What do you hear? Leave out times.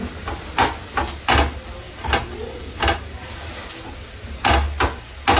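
Metal spatula clicking and scraping against a tawa as a lacha paratha is pressed and shifted on it: about a dozen short, irregular taps with short pauses between.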